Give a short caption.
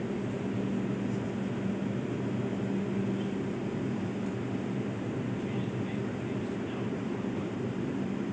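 Steady humming and blowing of an R142 subway car's ventilation and onboard equipment while the train stands still, held in a delay.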